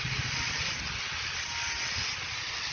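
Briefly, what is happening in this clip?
Electric 5 kg demolition hammer (breaker) running under power with its chisel bit against the floor.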